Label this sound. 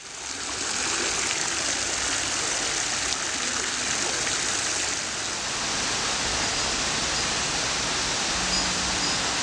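stream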